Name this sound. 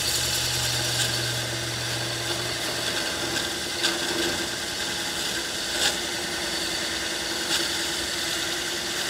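power tool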